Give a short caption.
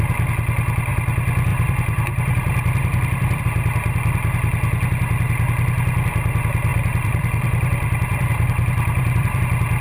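Ducati motorcycle engine running, heard close up from the bike.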